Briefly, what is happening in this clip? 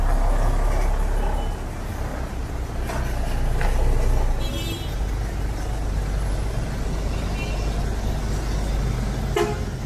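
Street traffic passing close by.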